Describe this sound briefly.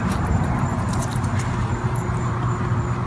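Steady low hum of a motor or engine running, with a few faint clicks.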